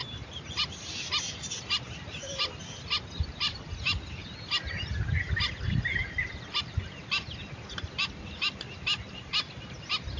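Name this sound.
bird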